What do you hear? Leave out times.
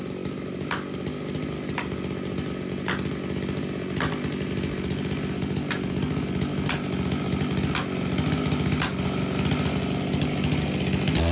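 Gas chainsaw cutting into the base of a tree trunk.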